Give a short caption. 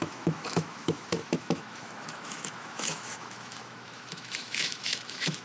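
Fingers tapping and pressing on a glaze of ice coating a car door and its handle: scattered sharp clicks and crackles.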